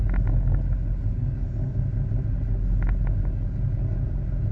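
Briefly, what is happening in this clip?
A fishing boat's engine running with a steady low rumble.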